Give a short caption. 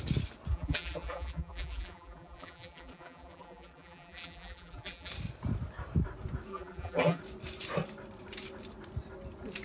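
Dogs whining and yipping with excitement.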